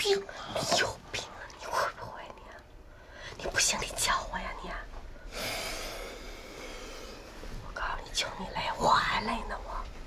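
Hushed, whispered conversation between a man and a woman, with a long breathy hiss lasting about a second and a half just past the middle.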